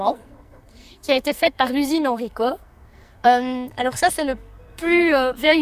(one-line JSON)
{"title": "Court-St.-Étienne, Belgique - The monument", "date": "2015-05-24 16:50:00", "description": "On this place, there's a monument. A eight years child is explaining what is this monument. It's quite difficult for her.", "latitude": "50.65", "longitude": "4.57", "altitude": "61", "timezone": "Europe/Brussels"}